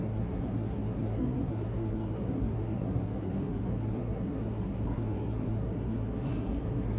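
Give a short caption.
Heavy industrial machinery running: a loud, steady drone with a low hum and several steady tones that does not change.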